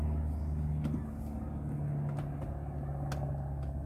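Steady low hum of an idling car engine, its pitch stepping up slightly about one and a half seconds in. Over it come a few light clicks and taps as a silicone light strip is pressed into the plastic dashboard trim.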